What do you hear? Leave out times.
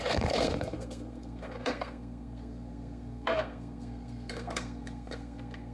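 Scattered knocks and clatters from kitchen handling.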